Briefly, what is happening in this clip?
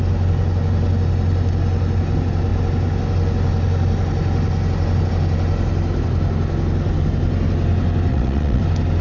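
Pickup truck's engine drone and road noise heard from inside the cab while driving on the highway, a steady low hum under a wash of tyre and wind noise.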